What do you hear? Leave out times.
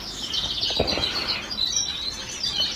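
Canary singing, a continuous, rapid, high twittering warble.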